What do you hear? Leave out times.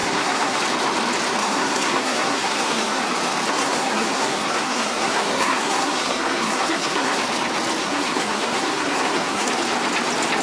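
Tractor engine idling steadily.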